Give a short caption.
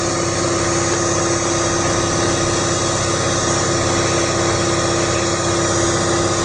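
A 500-watt laser cleaning machine running as its beam cleans an aluminum part: a steady electric hum and buzz made of several held tones.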